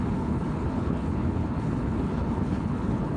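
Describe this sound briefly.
Steady low roar inside an Airbus A320-214's cabin in flight, the CFM56 engines and airflow heard from a passenger seat during the climb. A few faint clicks from the seat-pocket safety card and tray being handled sound over it.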